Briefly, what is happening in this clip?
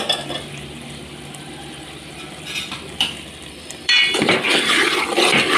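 Steel spoon stirring a thick sprouts curry in a metal pot, scraping and clinking against the pot.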